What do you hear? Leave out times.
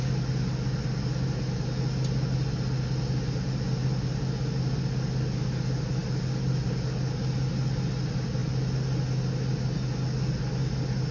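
Car engine idling steadily, heard from inside the car.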